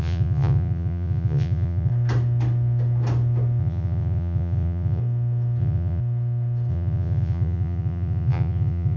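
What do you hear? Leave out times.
Steady low mains hum of two 150 kVA transformers.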